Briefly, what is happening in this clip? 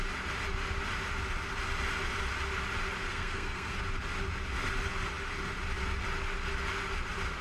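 Honda motorcycle riding at freeway speed: wind rushing over the microphone with the engine's steady hum and low rumble underneath.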